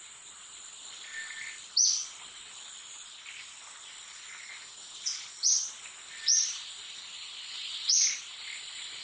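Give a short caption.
Forest ambience.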